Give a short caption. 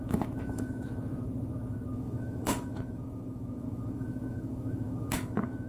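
Double-pole, double-throw toggle switch clicking as it is flipped back and forth to change a red-green LED track-power indicator.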